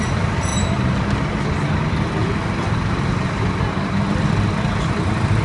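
Street traffic: vehicle engines running nearby, a steady low hum with no break.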